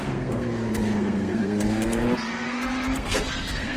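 Vehicle engine revving during a TV chase scene, its pitch sliding down and then climbing again, with a sharp hit about three and a half seconds in.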